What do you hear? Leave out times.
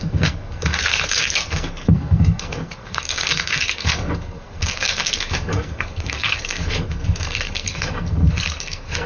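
Aluminium foil crinkling and crackling as hands press and smooth it flat over a packed hookah bowl, in quick, irregular crackles.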